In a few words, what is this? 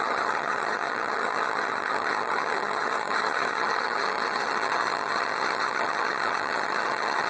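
diesel engine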